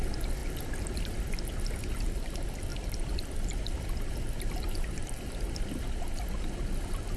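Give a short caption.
Aquarium air bubbler running: a steady stream of bubbles rising and breaking at the water surface, a continuous trickling with many tiny pops.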